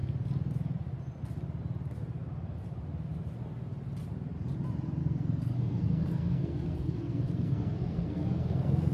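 Steady rumble of city road traffic, growing louder about halfway through, with a few faint ticks in the first half.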